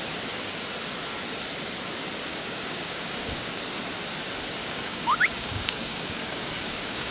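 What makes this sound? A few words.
river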